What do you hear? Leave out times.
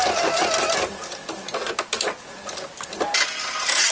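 Electric sewing machine stitching: a few short runs that speed up and slow down.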